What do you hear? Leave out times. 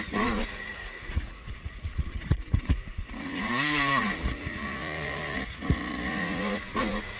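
Yamaha YZ two-stroke dirt bike engine revving up and down over and over as the throttle is opened and rolled off on a trail ride, with occasional sharp knocks.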